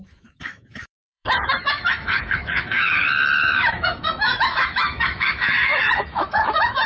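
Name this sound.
crowd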